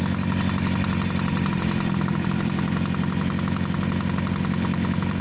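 A small engine idling steadily, a fast, even beat with no change in speed.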